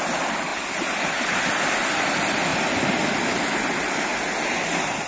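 Small breaking wave washing up the shoreline in a steady hiss of surf, fading out near the end as it runs back.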